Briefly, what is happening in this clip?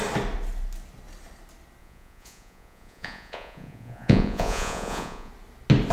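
Hand plane (a No. 4½ smoothing plane) taking shavings off a thin board.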